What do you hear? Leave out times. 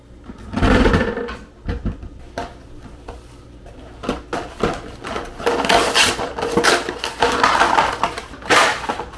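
Plastic wrapping crinkling and cardboard packaging rustling and knocking as parts are unpacked by hand, in irregular bursts with short pauses between them.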